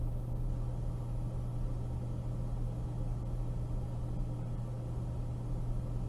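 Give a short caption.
A steady low hum with an even haze of noise above it, unchanging throughout, with no speech.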